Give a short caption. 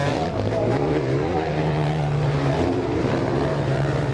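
Several motocross bikes racing over the jumps, their engines revving up and down and overlapping one another as riders open and close the throttle.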